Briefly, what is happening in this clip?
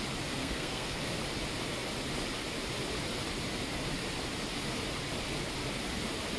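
Water rushing steadily over rocky falls and rapids: an even, unbroken rush with no changes.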